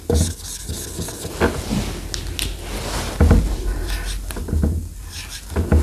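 Marker pen drawing on a whiteboard: faint, irregular short strokes of the felt tip rubbing across the board.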